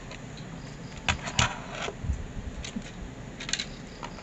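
A few light clicks and taps of small metal parts and a screwdriver as an optical-bay hard-drive caddy's lock bracket is handled, spread out with gaps between them.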